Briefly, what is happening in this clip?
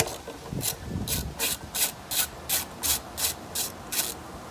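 Socket ratchet wrench turning fasteners.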